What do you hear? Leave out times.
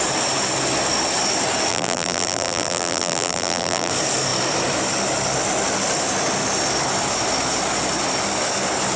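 Lockheed Hercules' four Allison turboprop engines running on the ground after startup, propellers turning: a loud, steady high whine over a deep propeller drone.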